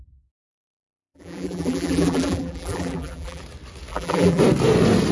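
Protective plastic film being peeled and torn off a race car's new body panels, crinkling and crackling in uneven bursts. It starts about a second in and is loudest near the end.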